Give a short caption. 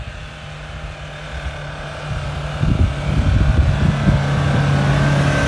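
Toyota Hilux pickup's engine working hard at steady revs as it ploughs through deep snow. It grows louder as the truck approaches.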